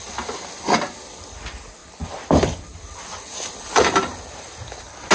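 Cookware knocking on a stovetop as a pot of boiling water and a frying pan are handled: separate clunks about every second and a half, the loudest a sharp double knock near the end.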